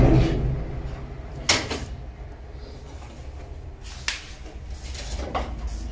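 Kitchen handling noises: a low thump at the very start, then a few sharp clicks and knocks spaced a second or more apart, as dishes and a spoon are handled on the counter.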